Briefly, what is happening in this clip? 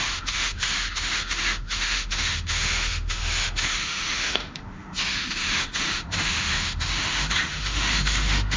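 Aerosol spray-paint can spraying through a homemade spray grip: a hiss in repeated bursts with many short breaks.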